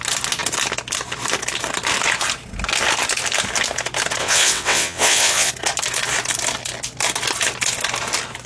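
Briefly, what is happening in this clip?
Plastic candy-kit packaging crinkling and rustling in the hands as the bag is pulled out of its cardboard box and torn open.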